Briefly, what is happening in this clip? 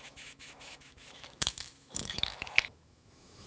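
Aerosol lacquer spray can spraying a finish coat onto a wooden marquetry panel.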